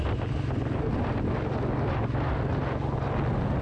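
Motorcycle engine running steadily while riding at speed, with heavy wind rushing over the microphone.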